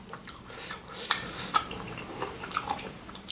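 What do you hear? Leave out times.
A person chewing a mouthful of rice, instant fried noodles and chilli-topped fried chicken, eaten by hand.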